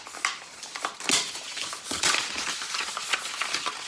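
Construction paper rustling and crinkling as it is rolled into a tube by hand, with a few sharp clicks and taps, the loudest a little past two seconds in.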